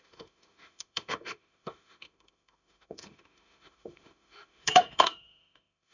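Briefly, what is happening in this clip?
Hand tools such as a screwdriver clicking, tapping and scraping on the snowmobile's jack shaft bearing and steel chassis.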